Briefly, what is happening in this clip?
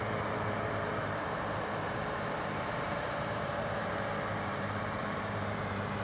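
John Deere 7800's six-cylinder diesel engine running steadily under load as the tractor pulls a mounted cultivator through the soil.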